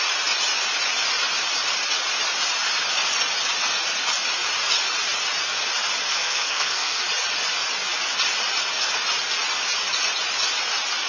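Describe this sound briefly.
Steady, even hiss from a security camera's microphone, with no distinct sound events.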